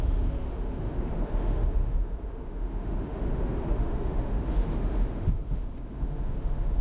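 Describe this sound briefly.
Jeep Grand Cherokee heard from inside the cabin while driving.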